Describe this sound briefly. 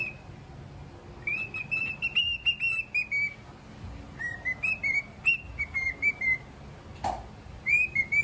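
Lutino cockatiel singing: a long run of short whistled phrases that glide up and down, one after another with brief pauses.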